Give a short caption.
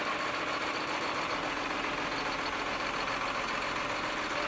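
Case STX 380HD articulated tractor's 380-hp turbocharged diesel engine running steadily at idle, with a couple of abrupt jumps in level.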